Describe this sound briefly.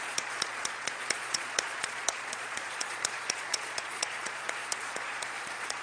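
Audience applause in a large room.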